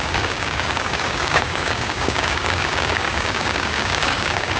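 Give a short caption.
Steady rain falling, with a dense patter of small drop ticks.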